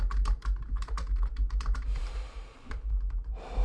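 Rapid typing on a computer keyboard, several keystrokes a second, broken by a short hissing rush about halfway through and another near the end, over a steady low hum.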